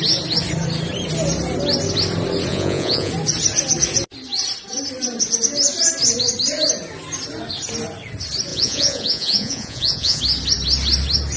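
Sunbird calling: runs of quick, high, downward-sweeping chirps, several notes to a run, repeated one after another. The sound cuts out for a moment a little over three and a half seconds in.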